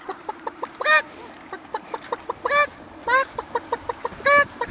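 A man imitating a hen's cackle with his voice: quick short clucks broken four times by a longer, drawn-out call.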